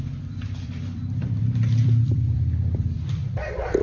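A low steady hum that swells to its loudest about halfway through and cuts off suddenly near the end, with a few faint clicks.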